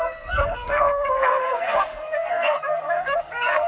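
A pack of rabbit-hunting dogs baying and howling together, several voices overlapping without a break: the pack giving tongue as it runs a rabbit's scent trail.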